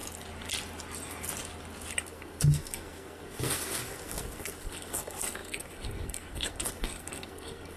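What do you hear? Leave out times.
Close-miked chewing and biting of a Subway spicy Italian sandwich, with wet mouth clicks and crunches over a steady low hum. A few low thumps stand out.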